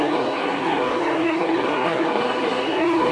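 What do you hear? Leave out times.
Metabo HPT 18-volt cordless hammer drill running in hammer mode, a masonry bit boring a 1/2-inch hole into a concrete block.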